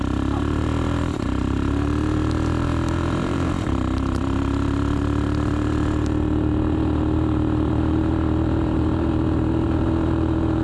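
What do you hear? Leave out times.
Dirt bike engine running as the bike is ridden.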